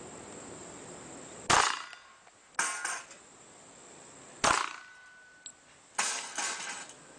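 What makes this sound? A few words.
pistol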